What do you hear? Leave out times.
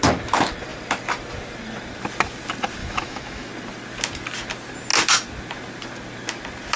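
A series of short, sharp clicks.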